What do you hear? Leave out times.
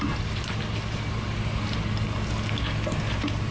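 Hot oil sizzling steadily with scattered crackling pops as egg-battered mackerel patties shallow-fry in a non-stick wok, over a steady low hum.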